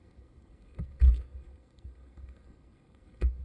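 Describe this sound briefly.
Knocks and low thuds picked up through the underwater GoPro housing as the dropped camera rig shifts on its line at the bottom.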